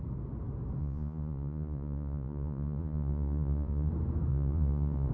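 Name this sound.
car interior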